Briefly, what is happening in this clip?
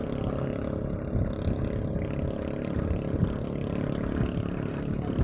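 A small engine running steadily at a constant speed, with no revving or change in pitch.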